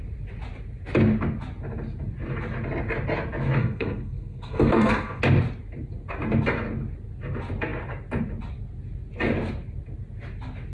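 Knocks and clunks of objects being handled and set down on a wooden display cabinet while it is wiped down, with rubbing and rustling between them. The loudest knock comes about four and a half seconds in, with a second one right after.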